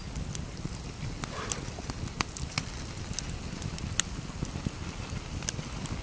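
Campfire burning under a grill grate, crackling with sharp, irregular pops.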